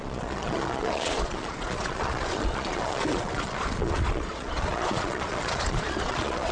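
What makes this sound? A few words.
wind and waves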